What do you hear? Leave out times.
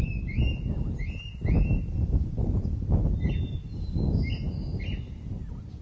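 Birds calling in the bush.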